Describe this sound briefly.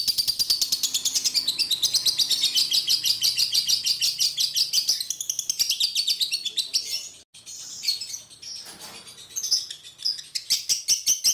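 Male lovebird in breeding condition chattering.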